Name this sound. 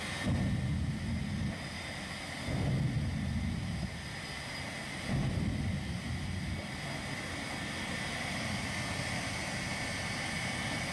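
jet engine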